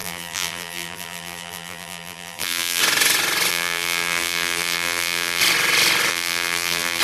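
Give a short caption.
Belt-driven watchmaking machine running: a steady electric-motor hum.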